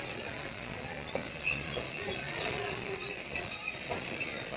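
Passenger train cars rolling past, their steel wheels squealing on the rails in a high squeal that comes and goes over the rumble of the train. It grows louder about a second in.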